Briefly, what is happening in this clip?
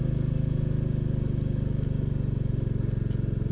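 Royal Enfield Classic 350's single-cylinder engine running steadily under way, heard from the rider's seat.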